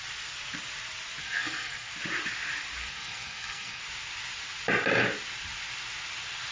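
Washed, sliced oyster mushrooms sizzling with a steady hiss as they land in a hot, dry pot with no oil, with some rustling as pieces drop in. A short, louder clatter sounds a little past halfway through.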